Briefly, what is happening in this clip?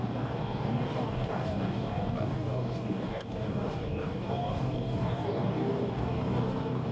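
A motor vehicle's engine running steadily amid city traffic, with indistinct voices in the background.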